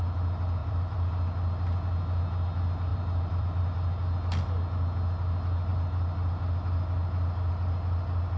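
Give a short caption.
Diesel train engine idling steadily: a loud low hum with a fast, even pulse.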